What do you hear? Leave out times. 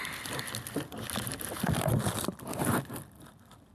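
Dry grass and dead leaves rustling and crunching as a hand moves plastic toy animal figurines through them, coming and going in uneven spells, with a few sharper bumps along the way.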